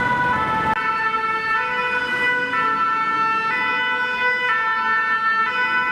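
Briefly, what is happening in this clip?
French two-tone fire-brigade sirens.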